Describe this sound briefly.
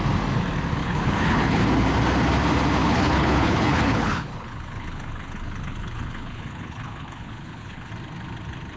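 A 4WD's engine running at low revs as it crawls over a deeply rutted dirt track, the pitch shifting as it works over the ruts.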